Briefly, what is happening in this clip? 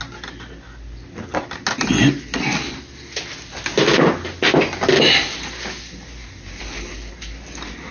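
Rustling of ripstop nylon kite sails and small clicks and knocks of bamboo spars as the sails are pushed down onto the frame by hand.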